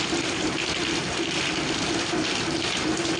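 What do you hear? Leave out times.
Steady gentle rain, a dense, even patter of drops with no thunder.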